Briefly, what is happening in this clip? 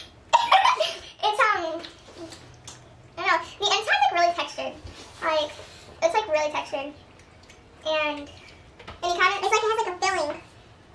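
Girls' voices and laughter, with two longer bursts of loud laughter or giggling.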